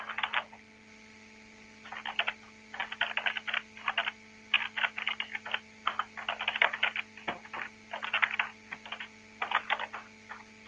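Computer keyboard typing in irregular bursts of keystrokes, over a faint steady electrical hum.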